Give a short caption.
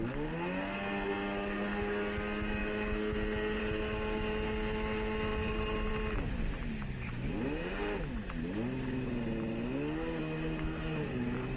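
Personal watercraft engine running at speed over water rushing past the hull.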